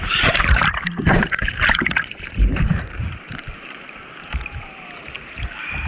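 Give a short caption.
Sea water splashing and sloshing around a surfboard as it is paddled lying down, hand strokes in the water making irregular splashes over a steady watery hiss.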